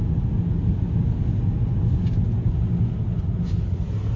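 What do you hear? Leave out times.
Low steady rumble of a car driving, heard from inside the cabin.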